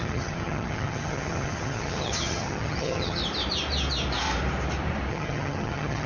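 House sparrows chirping: a few short chirps near the start and a quick run of about half a dozen chirps halfway through, over a steady low background hum.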